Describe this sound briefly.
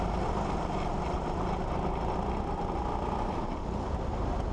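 Go-kart motor running as the kart is driven around the track, its pitch rising and falling with the throttle, over a steady rumble.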